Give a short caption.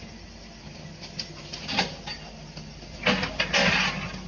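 Hitachi EX-120 excavator's diesel engine running steadily, with irregular sharp cracks and knocks as the machine works in the brush.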